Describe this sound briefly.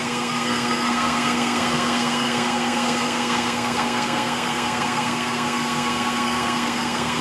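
Frigidaire Gallery front-load washer (model GLTF1670AS1) in its final spin: a loud, steady whine and rumble from the drum and motor.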